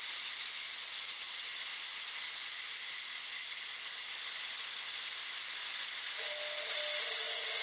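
Refrigerant gas hissing steadily out of a hose fitting cracked open at the recovery cylinder, purging air from the recovery lines. About two-thirds of the way through a low whistle joins the hiss: the change in sound that shows the refrigerant has come all the way through the lines.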